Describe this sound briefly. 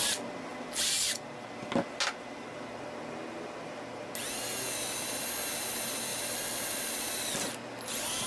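Cordless drill running in several bursts, its motor whining steadily while drilling small holes through a paintbrush's metal ferrule and a plastic bottle cap.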